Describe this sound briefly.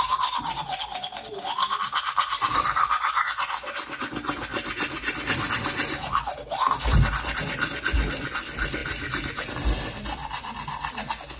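Manual toothbrush scrubbing teeth through a mouthful of charcoal toothpaste foam, in quick, continuous back-and-forth strokes.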